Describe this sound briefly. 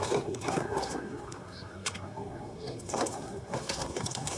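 Plastic toy dump truck rolled over stony ground: scattered clicks and crunches of gravel under its wheels.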